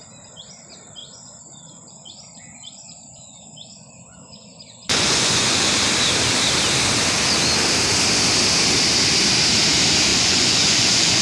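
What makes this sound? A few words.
floodwater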